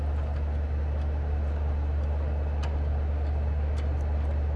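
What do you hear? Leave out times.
Steady low mechanical hum that holds evenly throughout, with a few faint clicks and taps mixed in.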